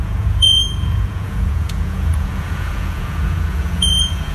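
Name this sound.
alarm panel buzzer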